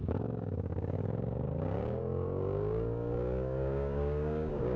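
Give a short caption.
Yamaha 689 cc parallel-twin motorcycle engine running under way, heard from the rider's seat.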